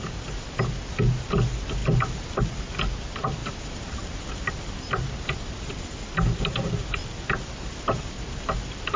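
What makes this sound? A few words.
kayak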